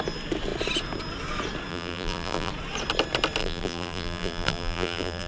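Traxxas TRX4 RC crawler working its way over rock: irregular clicks, knocks and crunches from its tyres and loose stones, over a steady low rumble.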